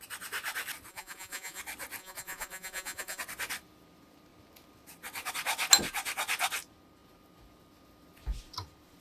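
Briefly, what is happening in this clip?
Yuzu peel being grated on a fine rasp grater: rapid scraping strokes in four long runs with short pauses between them. A couple of sharp knocks fall between runs.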